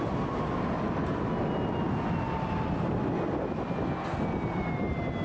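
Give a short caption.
Steady expressway traffic noise of passing vehicles.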